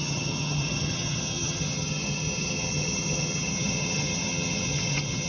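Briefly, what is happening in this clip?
Tabletop ultrasonic cleaner running with water in its tank: a steady hissing buzz carrying several steady high tones.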